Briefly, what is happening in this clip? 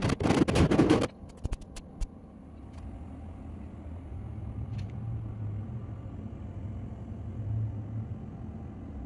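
Scattered clicks and taps of tools on sheet metal.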